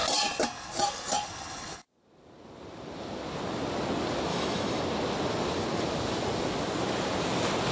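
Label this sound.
rushing noise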